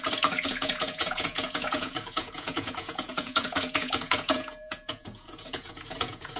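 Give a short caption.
Wire balloon whisk beating a thin egg-and-yeast batter in a bowl: a fast, steady clatter of the wires against the bowl.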